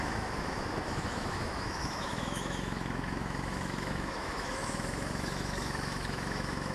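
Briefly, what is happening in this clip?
Go-kart engine running at speed, heard close from the kart itself, its note rising and falling with the throttle.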